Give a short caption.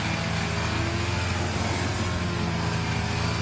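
Toyota 4x4 pickup's engine revving up hard under load as it strains to climb out of a snowy pit.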